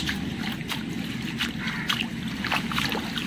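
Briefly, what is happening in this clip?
A steady low hum with a few clicks.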